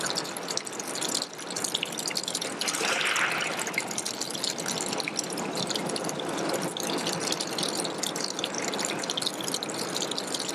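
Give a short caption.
Small waterfall of water trickling and spattering down a rock face onto pebbles: a steady splashing with many small droplet clicks, swelling briefly louder a couple of times.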